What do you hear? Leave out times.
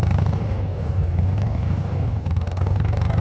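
Harley-Davidson Breakout's V-twin engine running loud and steady.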